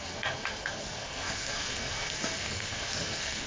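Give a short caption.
Chopped onion sizzling in hot vegetable oil in a non-stick frying pan, stirred with a wooden spatula.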